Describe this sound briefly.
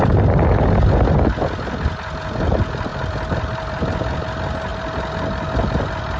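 Ford F-Super Duty dump truck's engine running at idle while the hydraulic hoist raises and lowers the dump bed.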